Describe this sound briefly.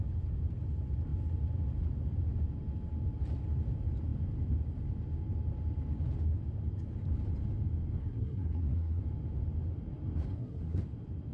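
Boeing 787-8 jet engines at takeoff thrust, heard from inside the cabin as a steady deep rumble.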